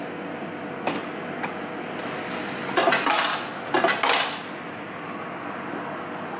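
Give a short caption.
Showa-era noodle vending machine running while it cooks a bowl of tempura noodles.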